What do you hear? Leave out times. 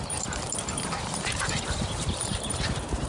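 Two dogs, a Staffordshire bull terrier–Rhodesian Ridgeback cross and a cockapoo puppy, play-fighting on grass: scuffling with many scattered soft thuds and knocks of paws and bodies.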